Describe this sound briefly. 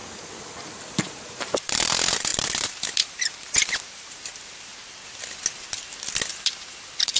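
Metal parts of an Allis-Chalmers hay rake being handled and fitted by hand, giving scattered clicks and knocks.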